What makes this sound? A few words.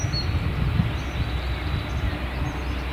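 diesel locomotive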